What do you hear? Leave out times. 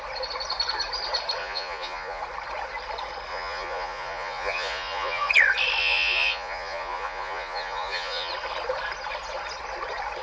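A steady chorus of small chirping animal calls.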